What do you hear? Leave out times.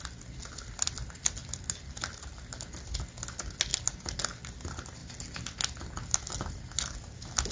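Dense, irregular crackling: many small sharp clicks, with no chirping.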